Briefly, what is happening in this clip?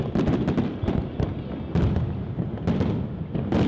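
Aerial fireworks shells bursting, many sharp bangs in quick succession.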